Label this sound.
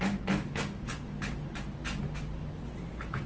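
paintbrush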